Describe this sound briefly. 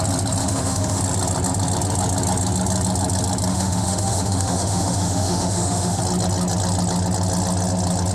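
428 cubic-inch Pontiac V8 with a four-barrel carburettor in a 1967 Pontiac GTO, idling steadily through dual exhaust with chrome tips, a deep even note with no revving.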